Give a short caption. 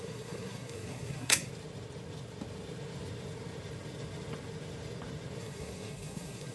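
A steady low rumbling hum under a pot of stew boiling on an electric ceramic cooktop.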